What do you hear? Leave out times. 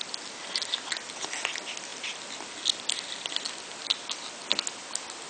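Maine coon cat chewing a mouse: a run of faint, quick, irregularly spaced clicks and crunches.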